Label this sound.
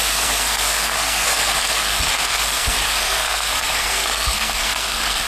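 frying food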